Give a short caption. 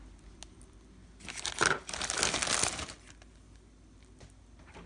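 Plastic bag of melted chocolate crinkling as it is squeezed by hand.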